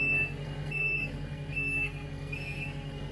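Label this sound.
track loader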